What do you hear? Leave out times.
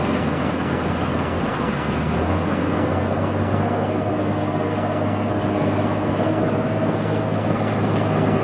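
Heavy vehicle engine running steadily under way.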